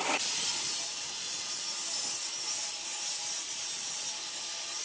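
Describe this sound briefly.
Corded angle grinder with a thin cutting disc cutting through square steel tubing, its motor whining steadily with the rasp of the disc in the metal.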